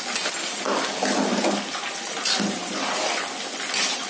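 Metal spoon stirring and turning wet, part-cooked rice up from the bottom of a metal pot, scraping irregularly against the pot with a few sharper knocks, about half a second in, two and a half seconds in and near the end.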